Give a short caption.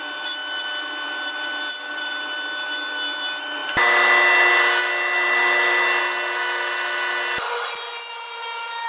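Woodworking machines cutting wood in a string of short clips that change abruptly.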